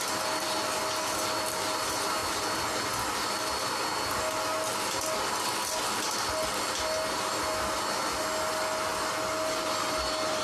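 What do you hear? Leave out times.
Vacuum cleaner running steadily with a constant whine.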